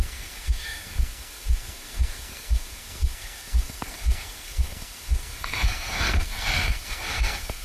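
Mountain bike ride on a dirt trail heard through an action camera: steady low thumping about twice a second. A short rush of crunching tyre and trail noise comes in the middle.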